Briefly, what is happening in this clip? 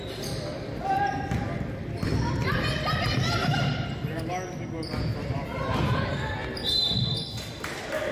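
Basketball game in a gym: a basketball bouncing on the hardwood floor as it is dribbled, mixed with players' shouts and calls that echo around the hall.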